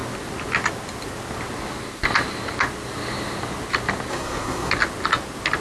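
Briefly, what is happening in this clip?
Computer keyboard typing, faint.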